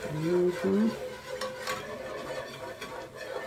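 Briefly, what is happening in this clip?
Metal wire whisk stirring a flour-and-broth roux in a nonstick pan, with many irregular clicks as the wires tap the pan, over a steady sizzle from the pan on the heat.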